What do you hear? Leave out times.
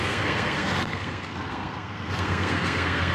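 Road traffic going by.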